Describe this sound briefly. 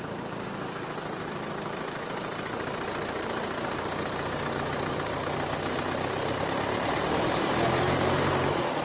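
Doe Triple D tractor's twin Fordson Super Major diesel engines running with a knocking diesel clatter as it pulls out of the barn under power.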